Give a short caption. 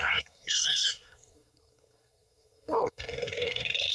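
Recorded Baillon's crake calls played as a hunting lure: dry, frog-like rattles. A quick run of clicks opens.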